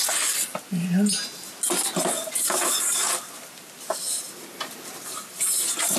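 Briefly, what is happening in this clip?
Handling noise from unpacking a metal dome light fixture from a cardboard box.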